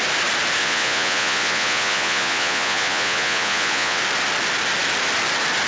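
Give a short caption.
A long string of firecrackers going off continuously at close range: a dense, unbroken crackle at a steady, high level.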